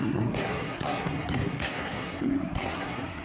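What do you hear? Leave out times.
Many firecrackers and aerial fireworks going off together: a near-continuous, irregular run of sharp bangs and crackles.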